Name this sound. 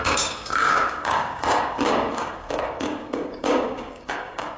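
chalk chewing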